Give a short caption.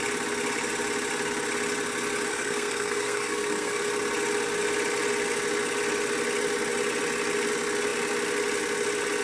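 Film projector running, a steady mechanical whir with a constant hum.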